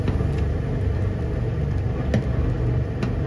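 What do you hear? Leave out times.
Broth boiling hard in a frying pan over a gas burner: a steady low rumble with bubbling, and a ladle clinking lightly against the pan a few times.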